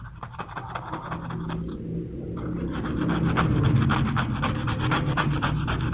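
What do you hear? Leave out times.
Abrasive paper rubbed rapidly back and forth over a small metal spur cap held in the fingers, scouring it clean.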